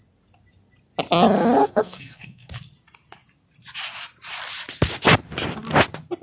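Hens scratching and pecking in dry straw and dirt: crunching and rustling, with a few sharp taps in the second half and a short hen call about one and a half seconds in.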